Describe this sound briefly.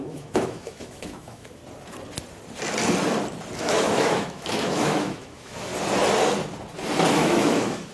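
Packing tape being peeled off a cardboard refrigerator carton.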